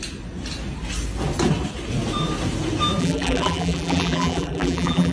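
Barcode scanner at a supermarket checkout giving several short beeps as a cashier scans items in quick succession, with goods clattering and knocking against the counter over a steady low rumble.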